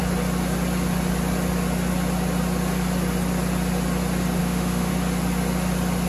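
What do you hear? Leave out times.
Generac Guardian Series standby generator running steadily with a low hum.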